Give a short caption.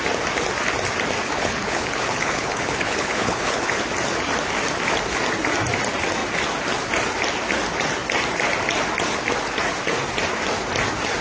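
Audience applauding.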